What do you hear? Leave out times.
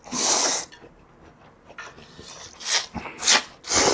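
A man slurping instant ramen noodles in several short, loud sucking slurps, with softer mouth sounds between them.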